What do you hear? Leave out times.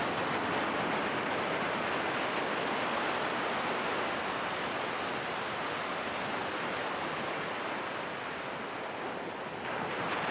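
Ocean surf: small waves breaking and washing up a sandy beach.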